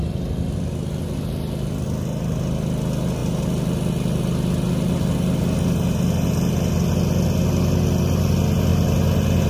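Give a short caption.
Cub Cadet XT2 riding mower's 726 cc Kawasaki V-twin engine running steadily while mowing.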